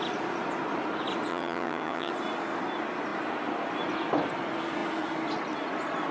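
Steady outdoor background noise, with a few faint, short high chirps and one brief click about four seconds in.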